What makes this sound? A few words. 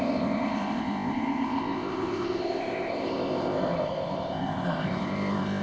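moped engine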